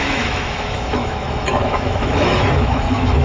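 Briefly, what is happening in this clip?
Chevalier SMART series surface grinder wheel grinding a convex profile on a brake component under flood coolant, a steady machine whine with coolant spray.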